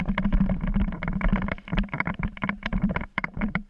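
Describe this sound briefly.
Paramotor engine and propeller heard from the flying pilot's camera.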